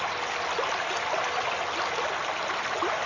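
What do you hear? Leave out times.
A small brook flowing over a shallow, stony riffle: a steady, even rush of running water.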